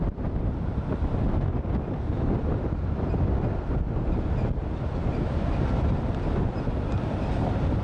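Steady rumble of wind buffeting the microphone and road noise from a car driving along a highway.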